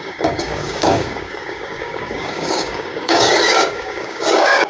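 Metal spoon stirring and scraping thick semolina halwa around a metal pot, with two louder scrapes about three and a half and four and a half seconds in. The halwa is stiffening as it cooks down.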